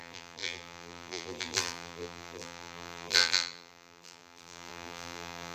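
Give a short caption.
A steel bowl clinking and knocking as hands work flour and water into crumbly atta dough.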